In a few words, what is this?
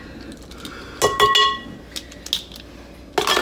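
spoon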